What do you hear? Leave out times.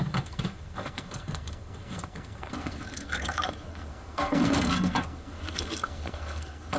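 Split firewood knocked and dropped into a small titanium wood stove: a run of hollow clunks and clatters in several bursts.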